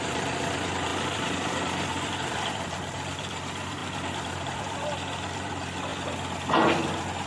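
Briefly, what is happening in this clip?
Steady engine running at a constant pace.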